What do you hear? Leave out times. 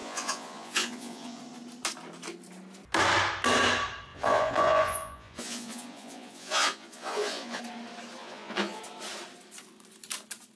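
Clicks and a few loud knocks as bar clamps are set and tightened on a wooden slab joint.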